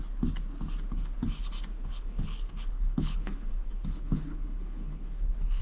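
Marker pen writing on a white board: a string of short, faint strokes and small taps as symbols are drawn.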